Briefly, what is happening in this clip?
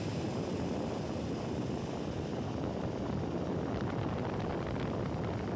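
Electric drill boring a hole through a metal scooter handlebar tube, running steadily under load.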